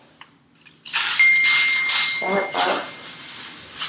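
Aluminium hair-colouring foils crinkling and rustling as they are picked up and handled, starting about a second in, with a thin steady high tone sounding through the middle.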